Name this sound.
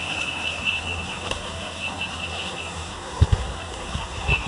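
birds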